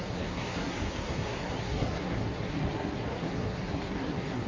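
Ocean surf washing onto a sandy beach in a steady wash of noise, with wind buffeting the microphone.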